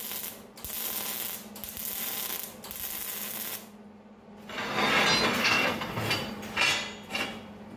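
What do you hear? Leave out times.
Wire-feed MIG welder arc crackling on steel tubing.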